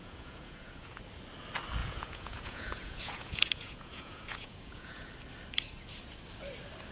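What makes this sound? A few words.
footsteps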